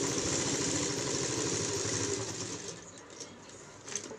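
Domestic sewing machine running steadily, stitching a seam through fabric, then winding down and stopping about three seconds in. A few light clicks of handling come near the end.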